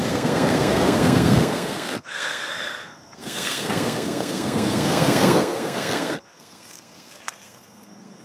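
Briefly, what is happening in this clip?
Two long rushes of air buffeting the microphone.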